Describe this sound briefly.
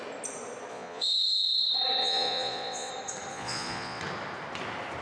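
Futsal play on a wooden sports-hall floor: the ball thumping and shoes squeaking on the court.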